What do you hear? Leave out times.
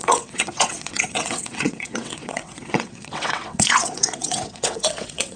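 Close-miked eating sounds of a whole seared beef steak: the meat being pulled apart by hand and chewed wetly, as a dense run of short, sharp clicks and smacks.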